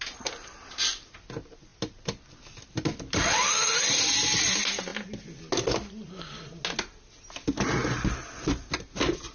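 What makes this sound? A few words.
electric screwdriver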